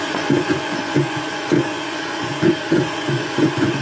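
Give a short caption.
Electric hand mixer running steadily, its wire beaters whisking a thin egg-and-oil batter in a plastic bowl, with frequent irregular knocks as the beaters strike the bowl.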